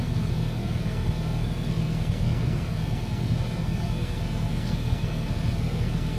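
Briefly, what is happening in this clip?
Fendt Vario tractor engine running steadily at low working revs, about 1180 rpm, heard inside the cab while pulling a field sprayer at walking pace.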